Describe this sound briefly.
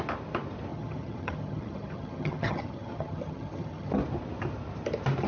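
Irregular knocks and clicks of hard plastic shop-vac parts being handled: the RIDGID WD12450's motor cover being turned and set on its lid.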